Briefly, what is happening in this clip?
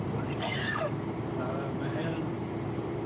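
Big-rig cab noise while cruising on the highway: a steady engine drone and road noise.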